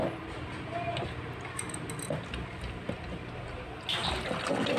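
Light clinks from a miniature aluminium pot and its wire handle, then, about four seconds in, water poured from the pot splashing into a small stainless-steel sink.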